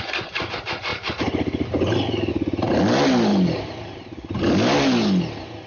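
Yezdi Adventure's 334 cc single-cylinder engine running at idle through its stock exhaust, then revved twice, the pitch rising and falling quickly each time; a third rev begins right at the end.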